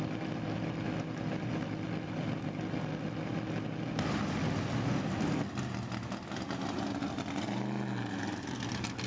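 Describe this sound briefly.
Race car engines running loudly and continuously, their pitch falling and rising several times as cars pass by.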